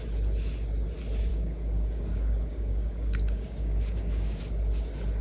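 Soft rustling of cotton yarn drawn through crocheted fabric as a tapestry needle is passed back and forth, with a couple of faint ticks about three seconds in, over a steady low hum.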